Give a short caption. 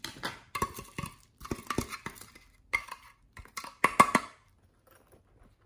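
Close handling of small plastic containers of glitter, sequins and foam beads being opened and shaken out over slime: irregular bursts of rustling and scattering, with sharp plastic clicks now and then.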